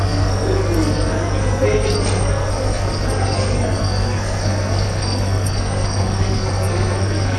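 Steady low background hum with faint high chirps, and faint distant voices near the start.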